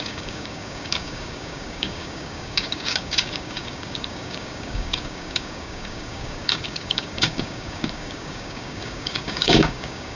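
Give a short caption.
3D-printed plastic puzzle pieces clicking and tapping against each other as corners and edges are pushed by hand into a twisty-puzzle mechanism, in irregular small clicks.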